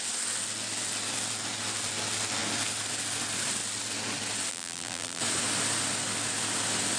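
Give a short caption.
Karcher K3.550 pressure washer spraying patio slabs through a rotating 'dirt blaster' lance: a loud, steady hiss of the high-pressure jet with a low hum underneath.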